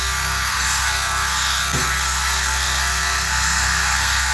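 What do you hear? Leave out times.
Electric hair clippers buzzing steadily as they shave hair from the side of a head.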